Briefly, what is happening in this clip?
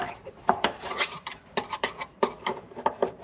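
A small screwdriver's metal shaft turning a harness eye bolt to tighten it into a steel floor pan: irregular metal clicks and clinks with some scraping.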